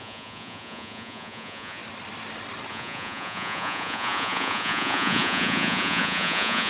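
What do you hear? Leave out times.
Model train running: the electric motor of a Bachmann BR Standard 3MT tank locomotive model whirring and its wheels rumbling on the track.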